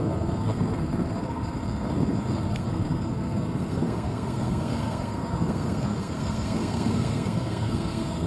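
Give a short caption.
Steady low rumble of wind and road vibration on a handlebar-mounted GoPro Hero 2 as a bicycle rides along a paved street, with gusty rises and falls.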